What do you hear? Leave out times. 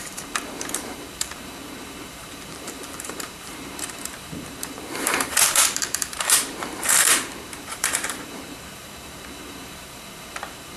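A LEGO brick model rifle being handled, with scattered clicks and rattles of its plastic parts.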